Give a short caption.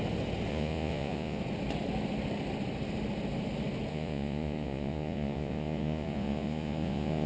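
Go-kart engines running on the track, a steady drone with faint rises and falls in pitch.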